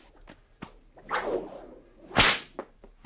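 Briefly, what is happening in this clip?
Whip cracks.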